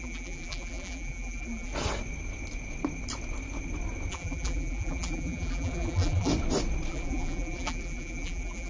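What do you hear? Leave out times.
A person eating curry and rice by hand: chewing and wet mouth smacks, with scattered sharp clicks and soft squelches of fingers working the rice. A faint steady high tone runs underneath.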